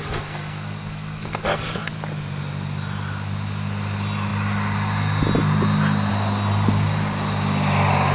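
A distant engine drones with a steady, even hum that slowly grows louder. A few faint rustles and knocks about one and a half seconds in come from the rifle being moved.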